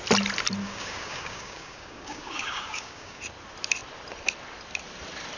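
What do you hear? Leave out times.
Hand peeler scraping the skin off a raw potato. It makes short wet scrapes with a few sharp clicks.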